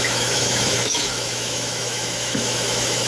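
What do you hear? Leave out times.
Dishes being washed by hand in a kitchen sink.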